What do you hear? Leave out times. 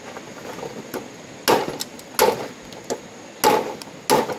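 Large blade chopping into bamboo wood.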